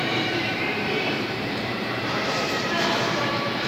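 Steady background noise with a faint hum, and no distinct event.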